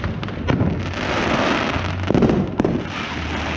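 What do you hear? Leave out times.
Fireworks going off: repeated bursts of crackling, hissing sparks and a few sharp bangs.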